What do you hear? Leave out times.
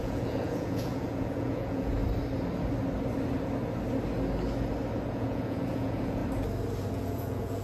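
Steady low mechanical hum with several held low tones, typical of refrigeration and ventilation machinery running in a room.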